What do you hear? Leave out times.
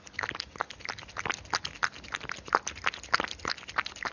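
European hedgehog foraging in grass, a rapid, irregular crackle of small crunches and rustles as it chews and noses through the vegetation.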